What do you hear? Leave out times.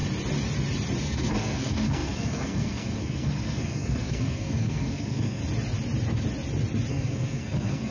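A moving train heard from its open doorway: a steady rumble of wheels on the track, with irregular clicks and clacks as the wheels pass over rail joints.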